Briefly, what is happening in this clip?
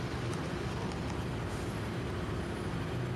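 A steady low rumble of background noise, with faint light clicks of a small screwdriver working the tiny screws inside a white MacBook's battery bay.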